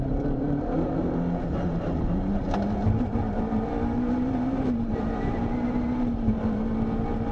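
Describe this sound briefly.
Peugeot 106 Rallye rally car's engine heard from inside the cabin, loud throughout as it is driven hard on a special stage. The revs climb and fall repeatedly with gear changes and lifts for corners.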